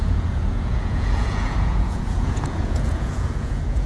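Road traffic going by, one vehicle swelling up and fading away about a second or two in, over a steady low rumble.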